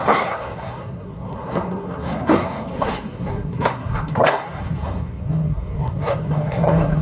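Long-bladed hand shears cutting galvanized steel sheet, bite by bite: a string of sharp metallic crunches about one every half second to a second, over a steady low hum.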